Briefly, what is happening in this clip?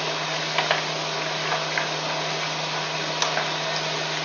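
Braised chicken and chestnuts simmering in a stainless pan with a steady bubbling hiss over a low hum.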